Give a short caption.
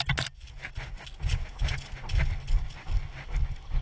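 Tracking dog sniffing and snorting close to the microphone as it works through forest undergrowth, with constant scraping and rustling of brush and fur against the camera.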